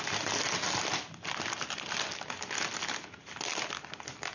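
Small clear plastic zip bags of diamond-painting drills crinkling as they are handled and sorted. There is a dense run of rustling in the first second or so, scattered crinkles after that, and one louder crinkle a little past three and a half seconds.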